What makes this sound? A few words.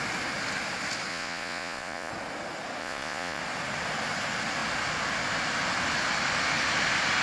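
ocean waves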